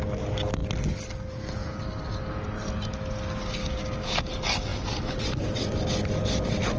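Hand pruning saw cutting into a palm frond stalk: a quick run of rasping saw strokes through the second half, over a steady low hum.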